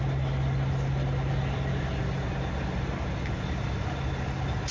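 Diesel truck engine idling steadily with a low hum, then a short, loud air-brake hiss near the end.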